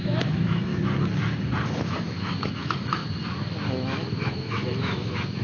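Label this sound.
dog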